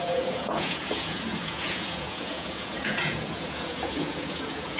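A spoon stirring grated raw mango and coconut in a metal kadai, knocking against the pan three times, the loudest near the end, over a faint sizzle of the sauté.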